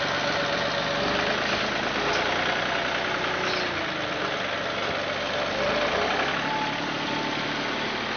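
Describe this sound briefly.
Tractor engine running steadily, its pitch rising briefly a couple of times, with a few sharp knocks.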